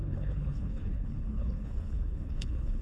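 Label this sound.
car engine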